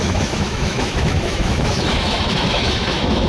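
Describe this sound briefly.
Passenger train running along the track, heard from an open coach doorway: steady rumble and clatter of the wheels on the rails.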